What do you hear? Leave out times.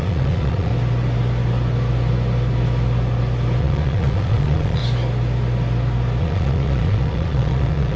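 Steady low machine hum with a faint hiss, holding an even level throughout, such as an air-conditioning unit or appliance running in the room.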